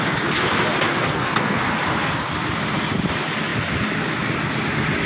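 Steady rushing noise of roadside traffic.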